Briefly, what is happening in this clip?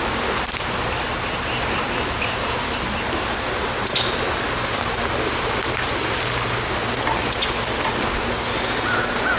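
A steady, high-pitched insect chorus of crickets or katydids, with occasional bird chirps and a few sharp clicks.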